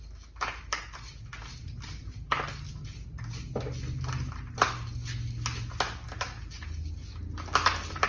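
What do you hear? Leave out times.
A small metal root hook raking through the root ball of a ficus ginseng, scratching and crunching through gritty potting soil mixed with lava rock as it loosens it from the roots, in irregular clusters of scrapes and crackles.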